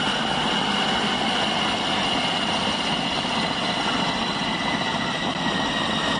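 Electric food processor running steadily with a high motor whine, its blade churning minced pork and seasoning into a paste. The whine steps up a little in pitch near the end.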